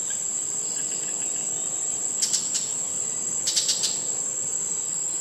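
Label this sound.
shrike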